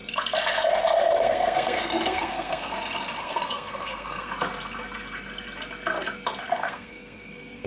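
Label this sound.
pouring water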